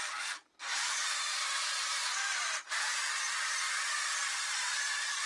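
Small electric drive motors and gearbox of a 1/48 scale wired remote-control model tank running with a steady whirring, gear-grinding buzz. The sound cuts out briefly about half a second in and dips for an instant near three seconds, then resumes.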